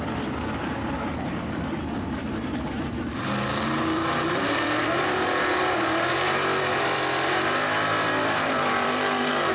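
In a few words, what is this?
race car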